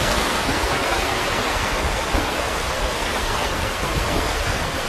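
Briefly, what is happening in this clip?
Small sea waves washing and breaking in the shallows, a steady surf wash that swells a little now and then, with wind buffeting the microphone.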